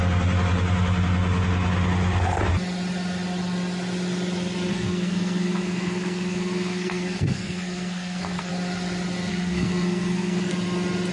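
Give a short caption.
Steady low electrical hum over a faint hiss.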